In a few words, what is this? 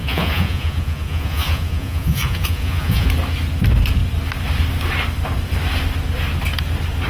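door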